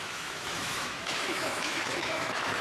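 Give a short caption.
Ice hockey faceoff.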